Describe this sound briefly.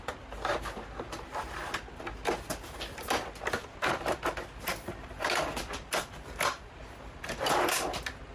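Tool and hardware noise while a metal drawer slide is screwed onto a plywood drawer box.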